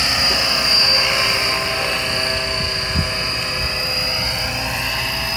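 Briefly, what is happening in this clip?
Electric radio-controlled model aircraft whining in flight: a steady high whine.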